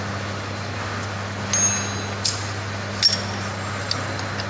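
Sharp metallic clinks of a tool and steel parts knocking against a ZP9B rotary tablet press while its mould is being removed: about four clinks with a brief ringing, the loudest about three seconds in. A steady low hum runs underneath.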